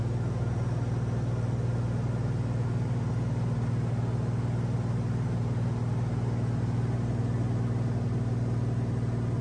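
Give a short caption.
Steady low drone of a 1982 Cessna P210N's turbocharged six-cylinder Continental engine and propeller in flight, heard inside the cockpit, unchanging throughout.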